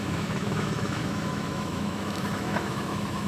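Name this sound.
engine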